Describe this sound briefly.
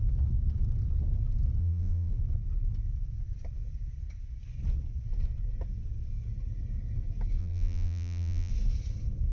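Car cabin noise while driving slowly over a rough, wet forest road.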